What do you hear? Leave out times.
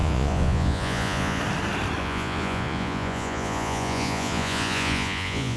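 Road traffic.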